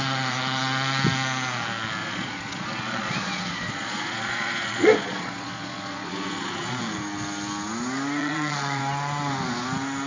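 A small engine running continuously, its pitch rising and falling every second or two, with a short sharp sound about halfway through.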